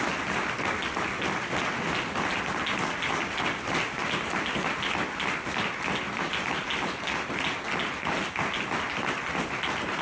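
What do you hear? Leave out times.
Audience applause: many hands clapping in a steady, sustained ovation.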